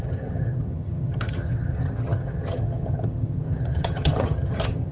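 A few short rustles and taps of magazine pages being handled and turned, the sharpest pair about four seconds in, over a steady low hum.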